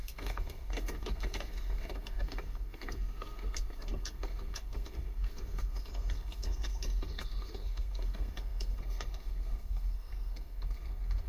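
Hand ratchet clicking in quick, irregular runs as the small screw at the top of a car door trim panel is turned out, with a louder knock near the end and a steady low rumble underneath.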